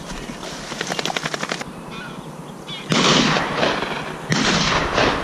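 Two 12-gauge shots from a Browning A5 semi-automatic shotgun, about a second and a half apart, each a sharp crack followed by a fading echo. Before them comes light rustling and crackling of dry reed underfoot.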